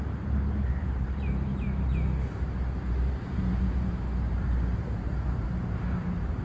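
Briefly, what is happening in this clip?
City park ambience: a steady hum of traffic, with a few short bird chirps now and then.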